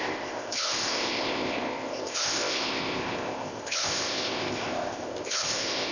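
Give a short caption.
HUTA closed-die forging hammer, converted to a full hydraulic drive, striking at a steady pace.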